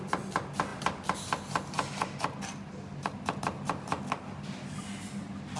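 Kitchen knife slicing a halved onion on a plastic chopping board at normal working speed: quick, even knocks of the blade on the board, about four or five a second, with a pause about two and a half seconds in and a few more strokes near the end.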